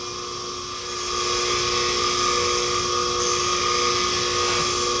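Stanley bench grinder running with a faint steady hum, a chisel held lightly against its white grinding wheel; a soft hiss rises about a second in as the steel is ground.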